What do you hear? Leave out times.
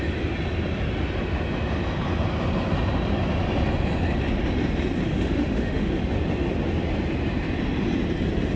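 Freight cars of a long CSX freight train rolling past close by: a steady, loud rumble of steel wheels on rail that holds without a break.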